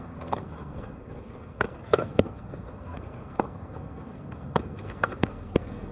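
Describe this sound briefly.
Scattered sharp pops and knocks of a softball being hit and smacking into leather fielding gloves during infield drills, over a steady outdoor background noise.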